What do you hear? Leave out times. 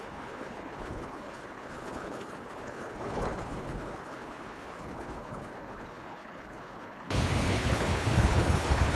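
Steady rushing noise of a muddy flood torrent.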